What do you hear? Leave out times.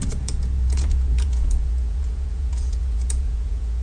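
Computer keyboard typing a short command, a quick run of key clicks over a steady low hum.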